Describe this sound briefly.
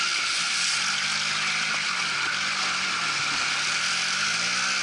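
Quad bike engine revving up and down as it fords a shallow river, under loud, steady water rushing and splashing.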